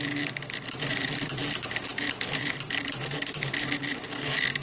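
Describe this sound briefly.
Small stepper motors of a homemade SCARA pen plotter, run at 12 volts with half stepping, whirring and buzzing in stop-start runs of changing pitch as the arm writes a word.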